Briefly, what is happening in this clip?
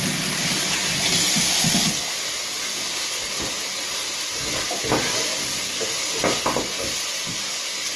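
Cut pumpkin frying in a sofrito in a pan.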